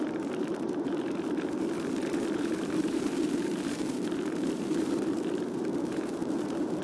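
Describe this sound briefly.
Steady rushing wind noise over an FPV model plane's airframe and onboard microphone, with no motor sound: the plane is gliding with the throttle at zero.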